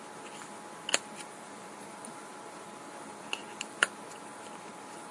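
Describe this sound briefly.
Small sharp plastic clicks from a smartphone being handled with its back cover off.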